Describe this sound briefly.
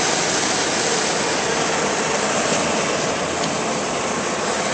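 Multi-jet low-pressure gas burner, 175,000 BTU, running at 0.5 psi with its ball valve fully open: a steady, even rushing noise of the gas jets burning.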